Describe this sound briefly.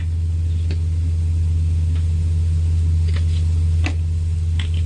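A spatula stirs and scrapes fried rice in a nonstick frying pan, with scattered taps and clicks against the pan.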